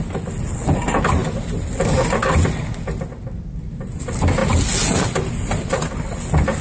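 Hand-braiding of rope strands: irregular soft knocks and rustles as the strands are crossed over and pulled tight.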